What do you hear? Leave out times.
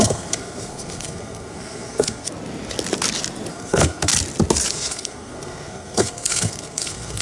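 Sawn firewood logs knocking against each other as they are set down and stacked on a woodpile.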